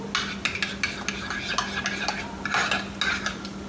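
Metal spoon stirring runny, lime-thinned sour cream in a small bowl, with irregular light clicks and taps as the spoon knocks the bowl's sides.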